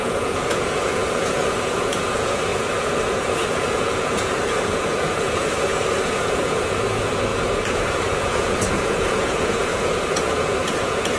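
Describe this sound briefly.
Curry sauce sizzling steadily in a frying pan over a medium-high gas flame while a spoon stirs and scrapes through it, with an occasional light tap of the spoon on the pan.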